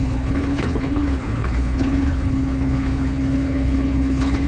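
Bobcat E60 mini excavator's diesel engine and hydraulics running under load, heard from inside the cab as a steady whine over a low drone. The pitch dips briefly a little over a second in, and there are a couple of sharp knocks as the bucket and blade work loose dirt.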